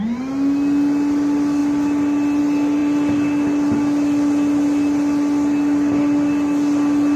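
Makita DVC750LZ 18V cordless vacuum running as a blower, with its hose on the exhaust outlet. The motor spins up with a rising whine just after the start, then runs at a steady high pitch with air rushing through it.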